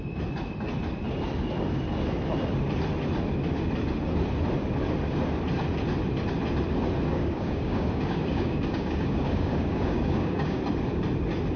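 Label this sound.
subway train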